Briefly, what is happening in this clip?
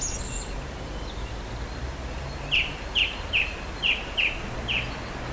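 Songbirds singing in a garden: short repeated chirping phrases and trills from more than one bird, over a faint low rumble.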